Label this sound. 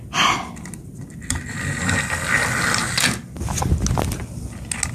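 toy train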